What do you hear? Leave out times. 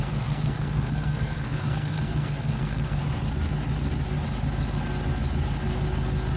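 Rebuilt, carburetted 5.9-litre Magnum V8 in a 1965 Dodge Town Wagon idling steadily.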